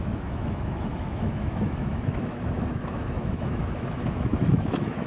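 Steady low rumble of wind on the microphone, with a single knock about four and a half seconds in as gear is handled in a bass boat's open storage compartment.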